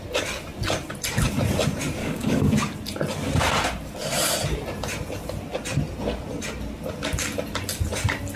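Hand-eating rice and chicken curry: fingers squishing and mixing wet rice on a plate, with close wet chewing and lip smacks. A run of short clicks and smacks, with one louder noise about three seconds in.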